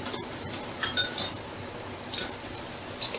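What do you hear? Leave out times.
Irregular clinks and taps of metal spoons and chopsticks against ceramic bowls and a metal stew pot while eating.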